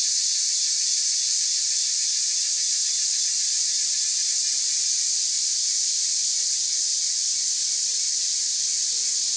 Cicada sounds, traffic sounds
Zoom H2n MS+XY
Nantou County, Taiwan